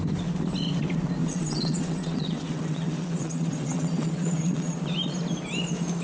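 Small birds chirping repeatedly in short, quick calls, over faint footsteps on a paved path and a steady low hum.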